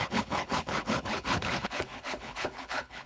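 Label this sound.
machete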